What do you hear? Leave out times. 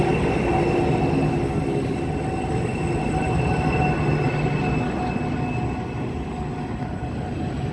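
Diesel freight train passing, with the rumble of wagons on the track throughout.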